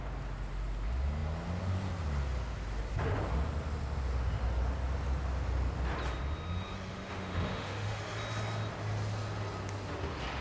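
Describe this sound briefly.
Wheel loader's diesel engine running and revving up and down as it works, with a few sharp knocks.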